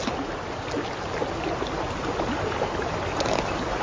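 Shallow river water running steadily over stones, with two faint clicks.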